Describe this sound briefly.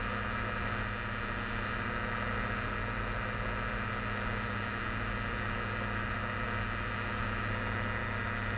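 Quicksilver Sport 2S ultralight's engine and propeller running steadily in flight, heard from inside the open cockpit.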